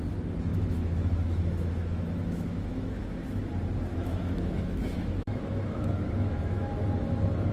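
Steady low hum of a large metal hangar's background noise, broken by a brief dropout about five and a half seconds in.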